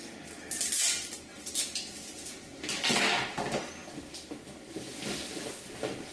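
Handling noises of packaging and parts on a tabletop: irregular rustles, scrapes and light knocks as items are picked up and moved, with louder scraping rustles about half a second in and again about three seconds in.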